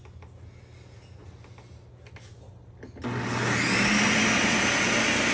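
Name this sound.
blender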